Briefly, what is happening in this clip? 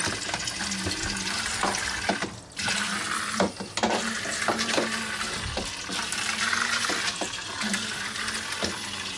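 Zuru Micro Boats toy speedboats running laps in a plastic water track, making a steady hiss of churning, splashing water, with a few sharp knocks now and then.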